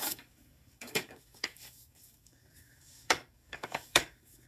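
Sheets of a printed paper pattern handled and shuffled: scattered short rustles and a few sharp paper taps, the crispest about three and four seconds in.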